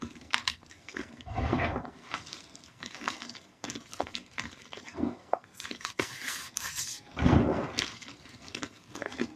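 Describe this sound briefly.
Dyed gym chalk being crushed and pressed by hand, its crumbly chunks crunching and crumbling in irregular bursts, with a few louder crunches among softer crumbling.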